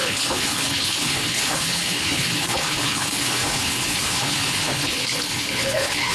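Chicken frying and sizzling in a pan with a steady hiss, while a spoon stirs it and clicks and scrapes against the pan at irregular intervals.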